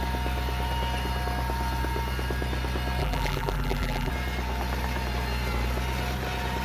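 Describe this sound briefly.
Heavy diesel engine of earthmoving machinery running steadily under load.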